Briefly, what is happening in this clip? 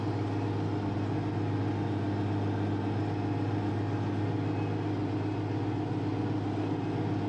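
Zetor tractor's diesel engine running steadily while driving, heard from inside the cab.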